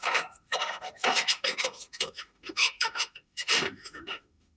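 Irregular metal scraping and clicking as the pressed-steel front axle of a 1989 Craftsman lawn tractor is poked and cleared of packed dead grass and nest debris so the deck-link pin will go through. The scraping stops shortly before the end.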